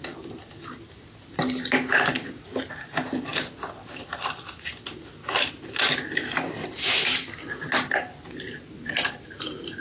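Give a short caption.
Irregular metallic clinks, taps and light scrapes of small metal parts being handled as a cover plate and its bolts are fitted by hand onto a Fordomatic two-speed transmission case.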